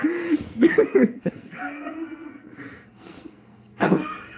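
A man coughing in short bursts, with brief strained vocal sounds in between, as the burn of a freshly eaten ghost pepper sets in; a sudden loud cough comes about four seconds in.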